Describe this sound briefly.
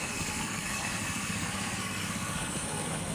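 Diesel engine of a homemade BSA-style motorcycle running steadily while it is ridden, a rapid, even chugging.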